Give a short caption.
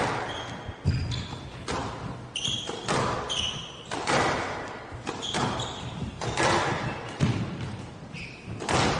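A long squash rally.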